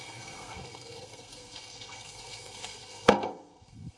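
Hot water running from a kitchen tap into a soup pot, a steady rush that stops abruptly with a sharp clunk about three seconds in.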